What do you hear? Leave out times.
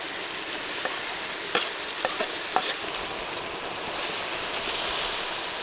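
Chicken pieces with raisins and fruit sizzling in a kazan over a wood fire: a steady, loud frying sizzle with a few sharp clicks of a utensil against the pot.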